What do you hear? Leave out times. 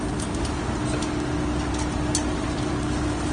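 Yakitori skewers sizzling on a commercial gas-and-charcoal grill, with scattered sharp crackles and clicks as metal tongs turn the skewers.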